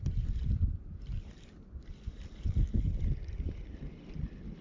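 Wind buffeting a body-worn camera's microphone: a low, gusty rumble that swells and drops irregularly.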